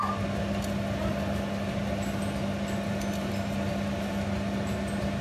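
Steady low hum of a running kitchen appliance, unchanging in pitch, over a faint hiss.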